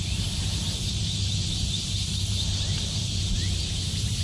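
Insects trilling steadily in a fast, even pulse, over a low steady hum.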